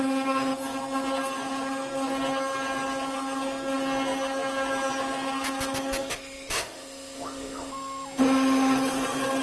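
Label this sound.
CNC router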